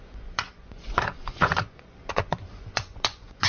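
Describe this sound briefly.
Plastic and foil treat packaging crinkling and rustling as hands pull a bag from a cardboard box, squeeze it and open a foil pouch. The crackles are dense and sharp and come in clusters with brief pauses.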